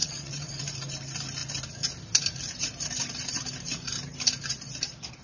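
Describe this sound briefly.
A wire whisk stirring coconut milk and water in a small metal saucepan.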